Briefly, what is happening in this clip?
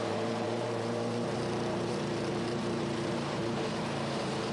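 Honda CRX engine heard from inside the cabin, running steadily at moderate revs.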